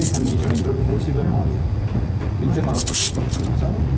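Indistinct voices talking, with a brief sharp hiss-like burst about three seconds in that stands out as the loudest moment.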